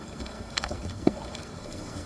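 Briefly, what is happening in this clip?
Water lapping against a boat's hull.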